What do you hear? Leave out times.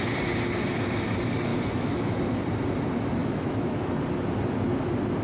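A JR 189 series electric train standing at the platform with a steady hum from its onboard equipment.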